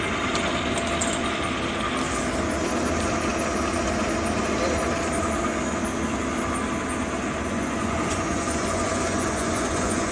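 Two-colour POF shrink-film printing machine running, a steady mechanical noise of rollers and drives with a faint steady whine in it.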